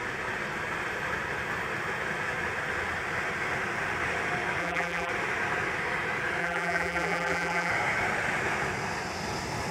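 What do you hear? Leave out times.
Eurocopter EC135 twin-turbine helicopter starting up.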